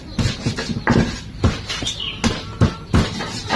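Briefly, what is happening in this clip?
Stone ulekan pestle knocking and grinding in a shallow cobek mortar, crushing chillies and bawang into a spice paste.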